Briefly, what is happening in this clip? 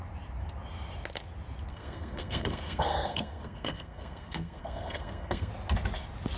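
Handling sounds while working a ratchet on an exhaust oxygen sensor: scattered irregular clicks and knocks of the tool on metal, with rubbing and scuffing against the microphone over a low rumble.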